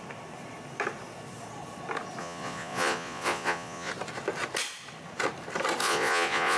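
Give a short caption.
Irregular plastic clicks and knocks from a car's power-folding side-mirror housing being handled and taken apart by hand.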